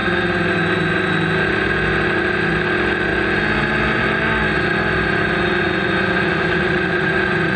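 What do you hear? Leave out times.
Quadcopter's electric motors and propellers running in flight, picked up close by the onboard camera: a loud, steady buzzing whine of several tones. The tones waver in pitch a few times as the throttle changes.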